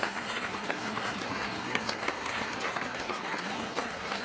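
A large audience applauding steadily: a dense, even patter of many hands clapping.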